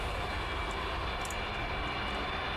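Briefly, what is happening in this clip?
Jet aircraft engines running steadily: a dense, even noise with a high whine held on top.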